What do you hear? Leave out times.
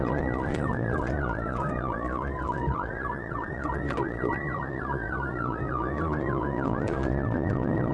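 Police car sirens wailing in long, slow rising and falling sweeps, with a faster warble running alongside.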